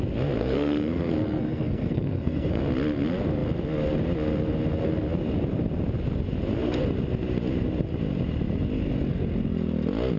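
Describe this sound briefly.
KTM 350 SX-F single-cylinder four-stroke motocross bike engine, revved up and down again and again as it is ridden hard around a dirt track, heard from the rider's helmet camera. Its pitch rises and falls with each throttle change.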